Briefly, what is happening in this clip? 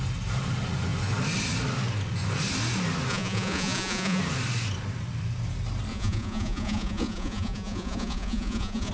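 1969 Dodge Charger's carbureted engine idling.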